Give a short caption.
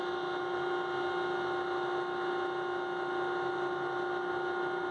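Ship's deck crane switched on, sounding a loud, steady tone at one unchanging pitch.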